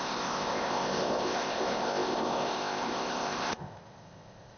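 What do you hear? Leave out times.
Gas torch flame hissing steadily as it heats a twisted steel bar.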